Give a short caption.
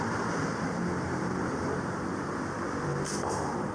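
An arrow loosed from a hand-drawn bow.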